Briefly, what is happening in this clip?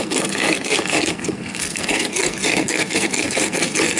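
Lemons being juiced by hand.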